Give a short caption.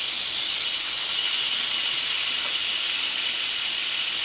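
Beef fillet steak sizzling in butter and oil in a frying pan: a steady hiss of bubbling fat.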